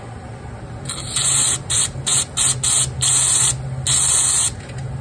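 Aerosol carburetor cleaner hissing through a red extension straw into a carburetor pilot jet to flush it out. It comes in about seven short squirts, then a longer steady spray near the end.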